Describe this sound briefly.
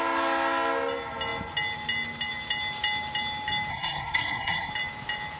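CSX freight train's diesel locomotive horn, a multi-note chord, sounding a long blast, a short one and another long one as the train approaches and passes, with a bell ringing between the blasts. After the last blast the freight cars rumble and clatter past on the rails.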